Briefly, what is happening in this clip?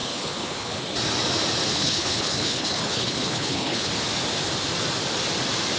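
Mountain stream rushing over boulders in white-water rapids: a steady, loud rush of water.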